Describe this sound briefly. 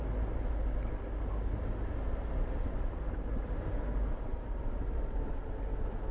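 Triumph Tiger Explorer 1200's three-cylinder engine running as the motorcycle rides along, under a heavy steady rumble of wind on the microphone.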